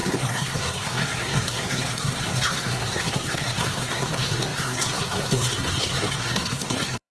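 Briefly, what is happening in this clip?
Bathtub faucet running, a steady stream of water filling the tub and splashing onto foamy detergent suds.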